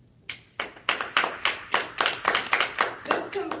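Brief applause from a small group of people, with distinct hand claps at about five a second, starting half a second in and dying away near the end.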